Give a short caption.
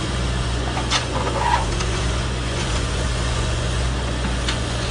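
The hydraulic pump of a large RC Caterpillar excavator runs with a steady hum.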